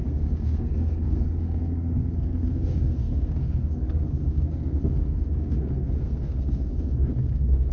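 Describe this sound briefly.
A car driving: a steady low rumble of engine and road noise that barely changes over the whole stretch.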